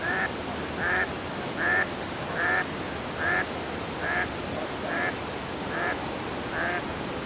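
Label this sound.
waterfowl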